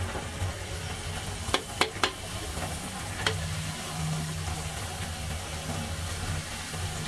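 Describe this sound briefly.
Pooris deep-frying in hot oil in a kadhai, the oil sizzling and bubbling steadily as they are pressed down with a perforated steel ladle.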